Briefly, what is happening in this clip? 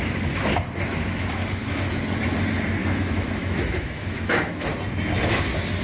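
Steady machinery noise from a crane-mounted hydraulic rotary-brush machine scrubbing the inside of a steel gondola wagon, over a constant low hum from the crane's power unit, with a few short knocks and scrapes of the machine against the wagon.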